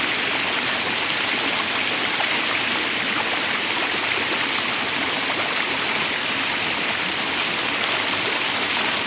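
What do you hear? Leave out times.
Shallow stream pouring over a low rock ledge in a small rapid: a steady, even rush of water.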